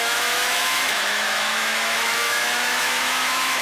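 Citroën Saxo Group A rally car's engine at full throttle, heard from inside the cabin. Its pitch climbs steadily and drops back twice, about a second in and near the end, as it is shifted up through the gears, over loud road and wind noise.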